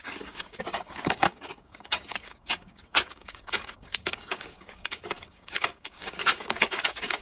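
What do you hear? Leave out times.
Cardboard boxes, plastic canisters and paper packets being set down and slid into a metal mesh rolling cart: irregular taps, clacks and rustles.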